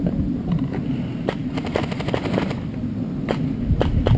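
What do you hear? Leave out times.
Airsoft guns firing: a handful of short, sharp single shots at irregular intervals, fairly faint.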